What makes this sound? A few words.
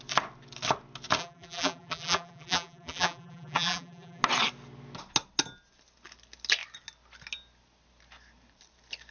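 kitchen cooking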